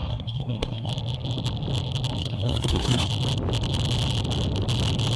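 Wind rushing over a bike-mounted action camera's microphone while riding at speed, a loud, steady rumble that gets a little louder about two and a half seconds in.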